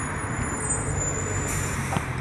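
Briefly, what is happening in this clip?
Electric rubbish truck moving along the street, its drive giving a thin, steady high whine over a low hum and road noise.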